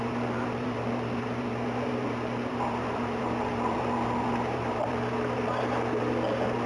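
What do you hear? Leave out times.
Steady electrical hum from a running motor or appliance.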